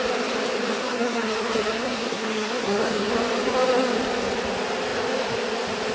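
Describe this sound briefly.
A dense mass of honeybees clustered on a hive front, buzzing in a steady, unbroken hum close to the microphone.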